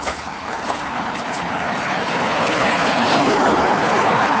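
A steady outdoor rushing noise, with no pitched engine note, that swells over the first three seconds and then holds steady. A few faint clicks come early on.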